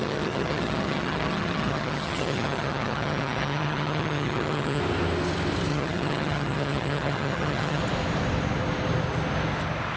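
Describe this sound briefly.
Scania V8 truck engine with open exhaust pipes pulling away, its note rising and falling through gear changes.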